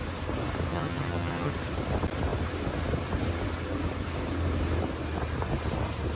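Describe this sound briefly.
Motorboat running steadily at speed while towing, a low engine drone under wind buffeting the microphone and the rush of the boat's wake.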